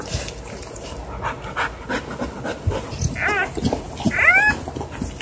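A newborn puppy crying: two short, high squeaks about three and a half and four and a half seconds in, over faint rustling and clicks of handling.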